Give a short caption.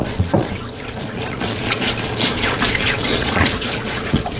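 Water running from a tap onto a Lichtenberg-burned wooden board while it is scrubbed with a stiff brush to wash off the char, with the board and brush knocking against a plastic tub.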